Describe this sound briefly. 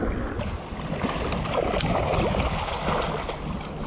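Spawning carp splashing in the shallow water at the pond's edge, in three bouts of churning water.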